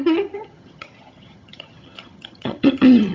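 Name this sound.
voice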